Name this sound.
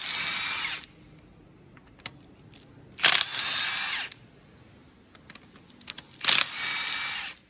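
impact wrench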